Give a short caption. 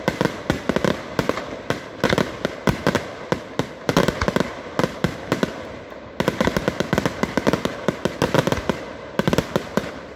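Aerial fireworks display.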